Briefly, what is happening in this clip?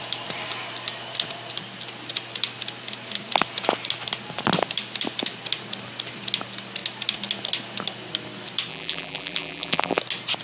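A run of irregular light clicks and taps, a few sharper ones standing out, over a faint steady low hum.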